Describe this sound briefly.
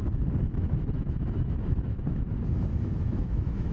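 Steady wind rushing over the microphone of a motorcycle riding at motorway speed, with road and engine noise underneath.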